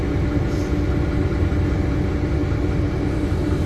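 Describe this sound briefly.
LiAZ-5292.21 city bus's diesel engine idling steadily, an even low hum heard from inside the passenger cabin while the bus stands still in traffic.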